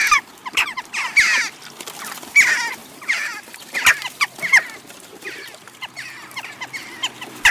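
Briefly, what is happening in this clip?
A flock of western jackdaws calling over one another in short, rapid, overlapping calls.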